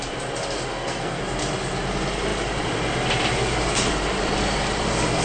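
Cabin noise of a Scania UNVI Urbis 2.5 DD CNG double-decker bus from the upper deck: a steady low drone of the engine and running gear with road noise, growing gradually louder, and a few scattered clicks and rattles.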